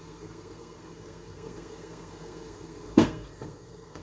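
A single clunk about three seconds in as the cloth-wrapped lid is set on a stainless steel steamer pot, over a steady low hum from the steaming pot on the stove.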